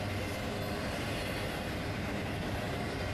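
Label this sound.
freight train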